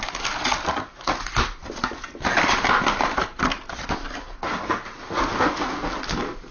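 Trading-card packs and cards being handled: wrappers crinkling and cards rustling, a busy run of quick rustles and clicks.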